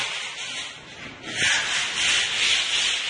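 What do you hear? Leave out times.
A hand tool rubbed in repeated strokes over a wall coated in glossy Patiflor decorative paint, making a dry scraping hiss.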